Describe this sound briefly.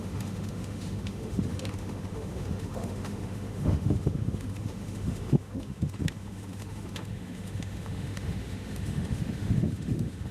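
Dry grass burning in a prescribed burn, crackling and hissing.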